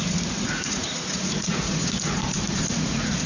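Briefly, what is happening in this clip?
Scattered light taps and clicks of small birds landing, hopping and pecking at hanging wire and metal bird feeders, with a few sharper knocks among them.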